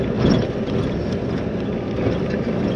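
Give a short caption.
Truck driving on a rough dirt road, heard from inside the cab: a steady engine and tyre rumble.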